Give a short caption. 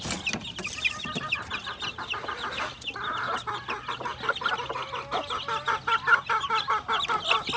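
A flock of native chickens: many young chicks peeping continuously and high-pitched, with hens clucking in rapid runs.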